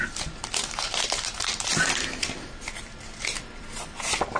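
A foil trading-card booster pack crinkling and tearing as it is opened, with the cards handled: a quiet run of short, irregular rustles and crackles.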